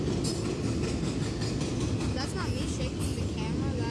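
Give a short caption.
Norfolk Southern intermodal freight train's double-stack well cars rolling past close by: a steady, loud rumble of steel wheels on rail.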